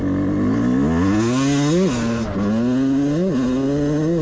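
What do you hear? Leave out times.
2023 Yamaha YZ250 two-stroke single-cylinder engine pulling hard through the gears.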